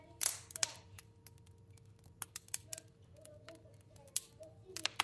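Fire burning in a stove, crackling with irregular sharp pops. A louder burst of pops comes about half a second in, and another cluster near the end.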